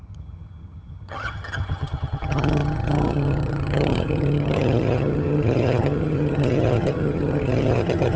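Royal Enfield Hunter 350's 349 cc single-cylinder engine being started on the electric starter. It cranks for about a second before catching, then idles and is revved up and down several times with short throttle blips.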